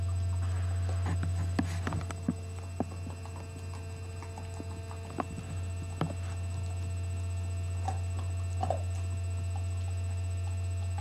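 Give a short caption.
A dog gnawing a veal breast bone: scattered clicks and crunches of teeth on bone, in small clusters with quiet gaps, over a steady low hum.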